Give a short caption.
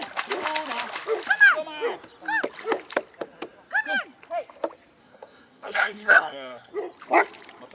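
Newfoundland dog making short, high, rising-and-falling whines and yelps, again and again, while being urged to jump from an inflatable boat.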